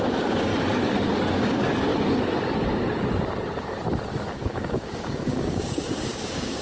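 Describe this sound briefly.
A four-car Class 150 diesel multiple unit passing on the sea-wall line, just pulling away from a station.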